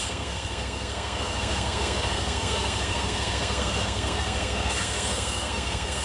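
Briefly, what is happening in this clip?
Diesel-driven band sawmill running under a steady low drone while a teak plank is fed through the blade; the cut adds a high hissing whine that comes and goes several times.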